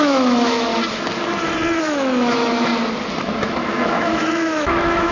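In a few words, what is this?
race car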